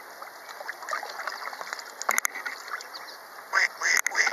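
Mallards calling close up: scattered short calls, then a quick run of five or six short quacking calls in the last second, over a low wash of lake water. A couple of sharp clicks, one in the middle and one among the final calls.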